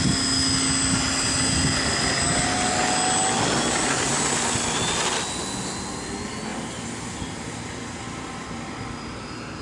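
Electric RC P51 Mustang's 970kv outrunner brushless motor spinning a 14x8 wooden propeller for the takeoff run and climb-out: a loud, steady whine that drops off about five seconds in and stays lower.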